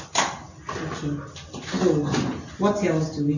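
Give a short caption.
Talking in a small room.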